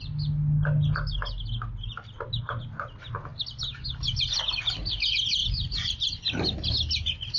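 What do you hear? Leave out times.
A crowd of chicks peeping.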